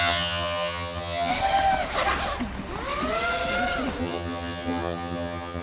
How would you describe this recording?
Recordist: Raimonda Diskaitė, Description: Recorded on a sunny day on Kuverto street. Drone flying around, traffic noises and people walking. Recorded with ZOOM H2N Handy Recorder.